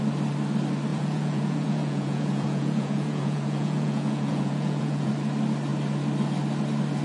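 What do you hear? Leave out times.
A steady low hum with an even hiss above it, unchanging throughout, like a small motor or appliance running.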